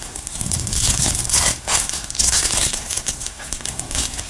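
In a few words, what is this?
foil wrapper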